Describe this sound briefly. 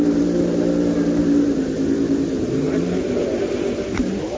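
Inboard racing hydroplane engine running at high revs, a steady engine note that slowly fades.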